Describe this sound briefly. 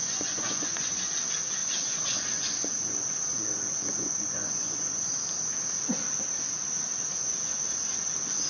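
Insects in the forest droning steadily in one unbroken high-pitched tone.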